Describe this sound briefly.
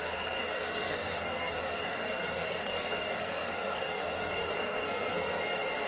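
Diesel freight locomotive approaching slowly, its engine running steadily and growing gradually louder.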